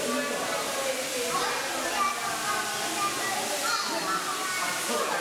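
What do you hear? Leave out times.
Indistinct chatter of several people's voices in a large, echoing hall, over a steady rushing hiss.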